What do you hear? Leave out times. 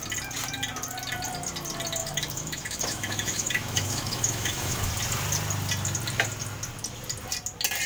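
Metal spatula clinking and scraping against a wok, in scattered bursts of sharp clicks, with other pitched calls in the background.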